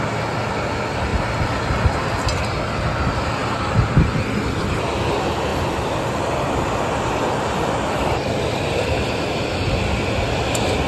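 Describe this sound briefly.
Steady drone of the tractor and air drill running.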